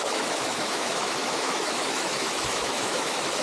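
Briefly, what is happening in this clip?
Small waterfall spilling over a rock ledge into a shallow pool: a steady, even rush of falling and splashing water.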